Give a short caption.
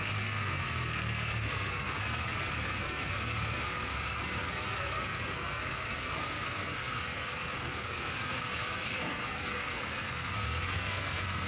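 Diesel engine of a Hino tractor-trailer truck hauling a loaded shipping container, running and working under load as it pulls forward and reverses.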